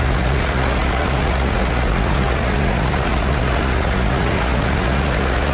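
Argus pulse-jet engine of a V-1 flying bomb in flight, giving its steady, low buzzing drone.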